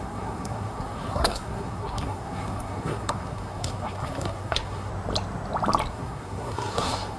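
Green antifreeze coolant gurgling through a funnel into a motorcycle's radiator filler neck, with scattered small pops and drips as air bubbles work up out of the cooling system while it fills.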